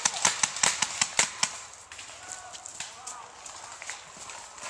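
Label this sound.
paintball gun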